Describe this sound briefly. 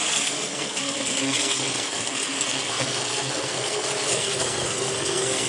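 Large commercial immersion blender running with its shaft submerged in a pot of lobster bisque, puréeing the soup: a steady motor whine that wavers slightly in pitch.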